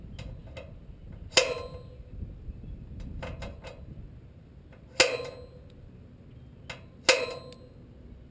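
A center punch marking a hole in a steel trailer frame: three sharp metallic strikes, each ringing briefly, with a few lighter clicks between them.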